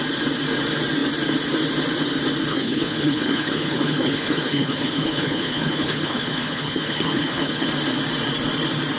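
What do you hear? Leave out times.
Loaded ballast hopper cars of a CSX freight train rolling past: a steady sound of steel wheels on rail, with a faint high steady tone over it.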